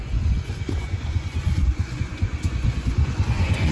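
An engine running steadily, a low rapid pulsing rumble.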